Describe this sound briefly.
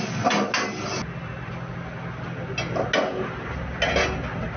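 A steel ladle scraping and clanking against a wok during a stir-fry.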